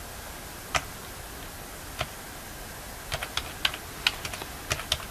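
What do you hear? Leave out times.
Typing on a computer keyboard: a few scattered key presses.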